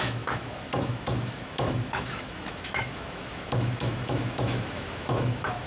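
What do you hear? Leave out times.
Meat cleaver chopping through a cooked chicken on a thick round wooden chopping block: a long series of sharp, irregular chops, often several in quick succession, each landing with a dull thud of the block.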